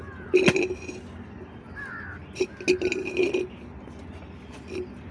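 A knife striking and cutting into a green coconut's husk and shell, several sharp knocks at uneven intervals, as the coconut is cut open to get at the soft kernel.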